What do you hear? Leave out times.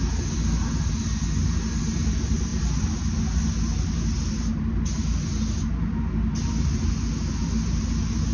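Spray booth's ventilation fans running with a steady rumble, under the hiss of a SATA Jet 5000 RP spray gun laying down paint.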